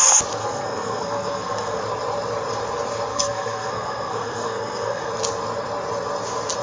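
A loud hiss lasting under a second at the start, then a steady low hum with a faint constant tone, broken by a few faint ticks.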